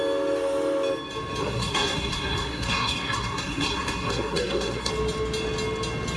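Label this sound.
steam train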